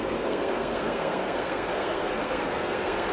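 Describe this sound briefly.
A long container freight train rolling past close by.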